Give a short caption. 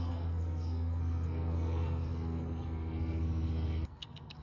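Small birds chirping in the background over a steady low mechanical hum.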